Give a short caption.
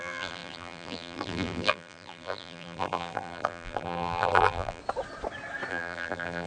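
A brood of chicks peeping in many short, high, falling chirps while a mother hen clucks low at a steady pace.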